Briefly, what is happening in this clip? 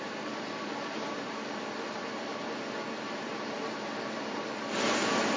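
Boxford metal lathe running steadily with a motor and gear hum, the tool facing and skimming a spinning workpiece. Several louder stretches with a high hiss come as the tool cuts.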